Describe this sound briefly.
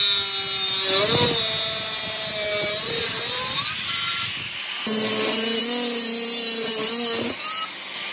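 Electric angle grinder with a sanding disc working rusty plow steel. Its motor pitch repeatedly drops and recovers as the disc is pressed into the metal and eased off.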